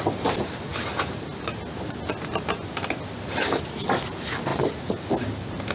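Pages of a thin paperback colouring book being turned by hand: faint paper rustles and flicks, once shortly after the start and again a little past the middle.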